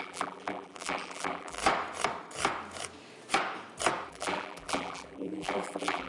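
Kitchen knife chopping onion finely on a cutting board: quick, fairly even knocks, about three a second, with a short break about halfway through.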